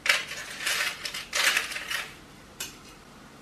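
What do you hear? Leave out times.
Ceramic dish and utensils clinking and scraping on a countertop in several short bursts.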